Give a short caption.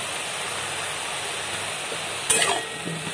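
Potatoes and yardlong beans frying in oil in a kadai, sizzling steadily.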